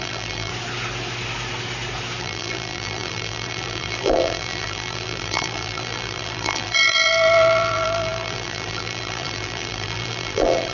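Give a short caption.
Filtered water pouring from a filter outlet over a ledge into a fish pond, a steady splashing.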